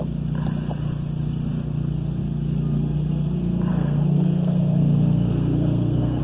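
A steady low motor hum running in the background, with one light tap just after it begins.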